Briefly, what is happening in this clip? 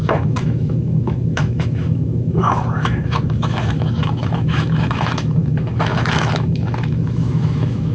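A cardboard trading-card hobby box being opened by hand: scattered crinkles, creaks and small snaps of the lid and flap.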